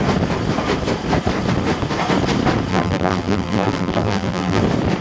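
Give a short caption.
Steam locomotive running at speed, heard from beside the cab: continuous running noise with a quick, regular beat throughout.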